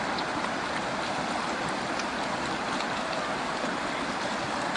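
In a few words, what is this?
running water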